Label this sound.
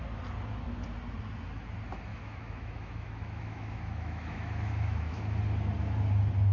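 car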